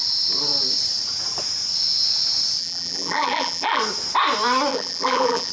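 A young puppy barking at a scorpion in short, pitched yaps: one at the start, a weaker one about half a second in, then a run of four from about three seconds in.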